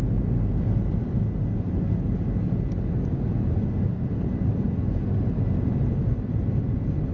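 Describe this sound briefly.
Boeing 737 jet engines at takeoff thrust heard from inside the cabin over the wing: a loud, steady roar through the takeoff roll, liftoff and initial climb.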